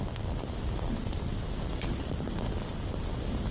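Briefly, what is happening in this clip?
Pen scratching on paper in quick strokes over a steady hiss, with scattered small crackles from a burning candle.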